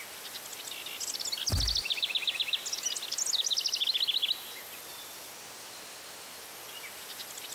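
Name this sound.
bird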